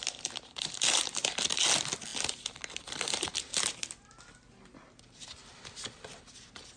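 Foil wrapper of a Pokémon trading-card booster pack crinkling loudly as the cards are slid out of the pre-cut pack, for about four seconds. After that the sound drops to a few soft clicks of cards being handled.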